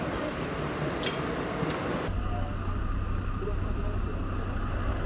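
Outdoor background of people talking. About two seconds in, the sound cuts abruptly to a steady low hum of a heavy truck engine running.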